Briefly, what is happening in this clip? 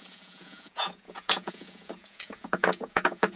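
A cloth wiping finishing oil onto a striped hardwood tea light holder: faint rubbing with occasional light clicks.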